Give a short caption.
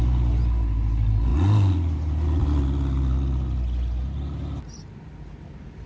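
A car engine running at a deep, steady idle.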